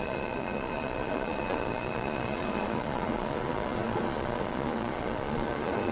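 New York City Subway train rolling along the express track of an underground station: a steady rumble of wheels on rail, with a thin high wheel squeal that fades out in the middle and returns near the end, and a few sharp metallic ticks.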